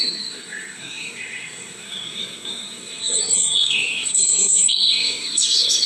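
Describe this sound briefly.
Wild birds singing and chirping.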